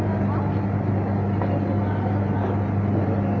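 Steady low electrical hum of supermarket equipment, with a faint murmur of voices in the background.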